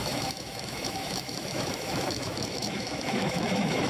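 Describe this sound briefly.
Racing road bicycle in motion, heard through a camera clamped to its handlebars: a fast, continuous rattle and clicking from the bike and mount over the road, with swells of low rumble now and then.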